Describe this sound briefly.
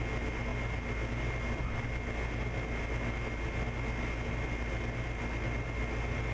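2004 Goodman 3.5-ton heat pump outdoor unit running steadily in heat mode: its Copeland reciprocating compressor humming and its condenser fan blowing, with a thin, steady high-pitched tone over the hum.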